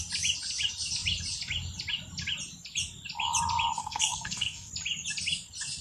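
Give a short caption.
Yellow bittern chicks begging at the nest with a fast, steady run of high chirps.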